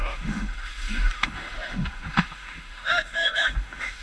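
Children's and adults' voices talking and calling out, with a higher-pitched call about three seconds in. Under them is a low wind rumble on the camera microphone, and a few sharp knocks sound in the middle.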